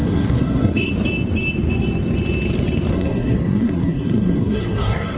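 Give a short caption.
A procession of cruiser and touring motorcycles riding slowly past, their engines a steady deep rumble.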